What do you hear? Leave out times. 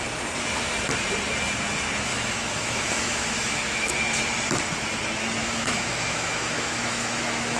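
A basketball bouncing on an outdoor asphalt court during a solo shootaround: single sharp bounces and knocks at irregular intervals, a dozen or so, over a steady background hiss.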